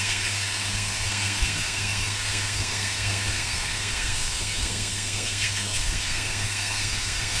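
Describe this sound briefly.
Front-loading washing machine running through a wash, its drum tumbling the laundry: a steady low hum under a swishing noise that swells and fades, with a few faint clicks.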